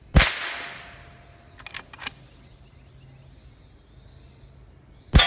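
Two shots from a Henry H001 Classic lever-action .22 LR rifle, about five seconds apart, each with a short fading tail. A few sharp metallic clicks about two seconds in are the lever being worked to chamber the next round.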